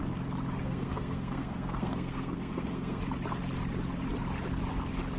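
Water lapping and splashing around a kayak, over a steady low hum.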